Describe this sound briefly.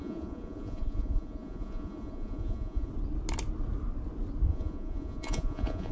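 Steady low wind and road rumble from a bicycle being ridden.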